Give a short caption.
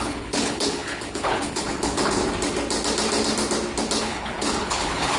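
Chain-drive garage door opener running a new CHI 2250 sectional garage door down, the motor running under a dense, rapid rattle of clicks from the chain and the rollers in the tracks.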